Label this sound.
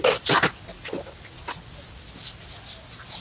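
paintbrush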